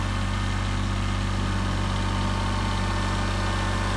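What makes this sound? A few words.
tractor engine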